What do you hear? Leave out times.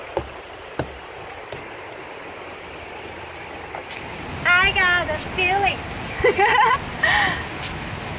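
Steady rush of river water flowing over rocky rapids below a footbridge.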